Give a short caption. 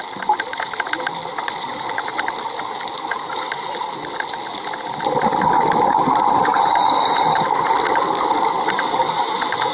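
Underwater scuba breathing.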